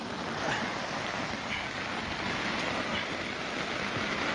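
Steady, even rush of water from heavy rain and brown floodwater running across the road.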